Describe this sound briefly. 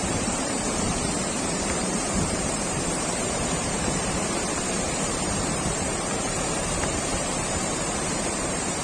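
Steady, even rush of a waterfall and the rocky mountain stream below it, running water tumbling over boulders.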